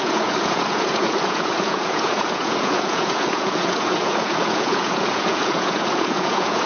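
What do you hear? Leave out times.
Mountain stream rushing and splashing over boulders in small cascades, a steady, unbroken rush of water.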